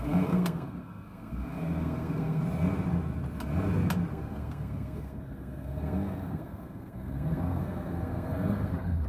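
Yamaha 200 outboard jet running in reverse, revved up and down several times in a row. The revving tests the just-adjusted reverse bucket linkage, which holds in gear.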